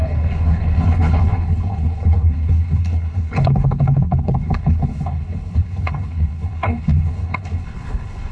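Electric catamaran trash skimmer working in harbour water: a steady low machine hum with water churning, a burst of rattling about three and a half seconds in and a few sharp clicks. Near the end the hum drops away, leaving wind and splashing water.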